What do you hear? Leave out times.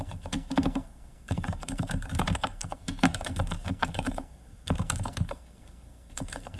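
Continuous fast typing on a mechanical keyboard fitted with Gateron Silent Black linear switches.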